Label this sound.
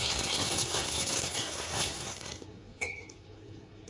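plastic bag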